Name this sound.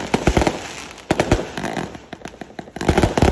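firework cake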